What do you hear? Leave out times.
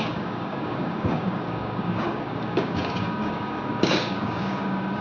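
Scattered light knocks and clicks as a washing-machine control board and its plastic housing are handled on a workbench.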